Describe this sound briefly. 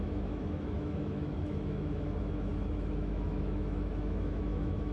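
Steady, loud mechanical drone of kitchen machinery, a constant hum with a few held tones and no breaks.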